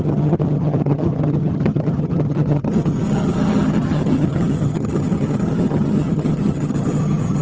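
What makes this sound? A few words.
motorcycle engine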